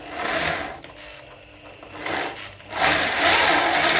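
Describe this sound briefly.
Handheld electric drill with a 3 mm bit boring pilot holes through the foil-covered chipboard base.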